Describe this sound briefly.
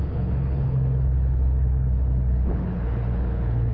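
Semi truck's diesel engine running under way with road and tyre noise.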